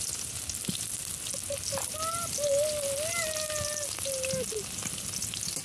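Crushed garlic frying in hot oil in a metal kadai: a steady sizzling hiss with scattered sharp pops. A wavering pitched tone rises over it for about three seconds in the middle.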